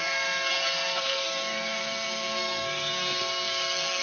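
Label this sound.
wood planer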